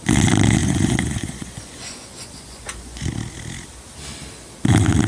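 Sleeping dog snoring: a loud snore about half a second in and another near the end, with a softer breath between them.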